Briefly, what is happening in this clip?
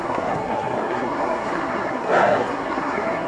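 A person breathing hard.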